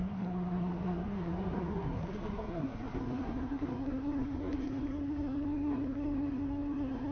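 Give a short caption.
Engine of a Nissan Diesel UA CNG city bus running.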